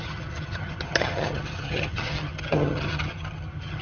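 Scissors snipping through drawing paper, with the sheet rustling as it is turned, a few faint snips over a steady low hum.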